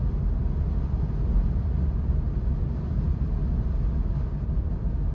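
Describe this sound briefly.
Steady low road and wind noise inside a moving 2022 Honda Insight with the sunroof open, tyres rumbling on the pavement.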